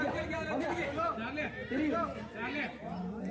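Several people's voices talking and calling out over one another.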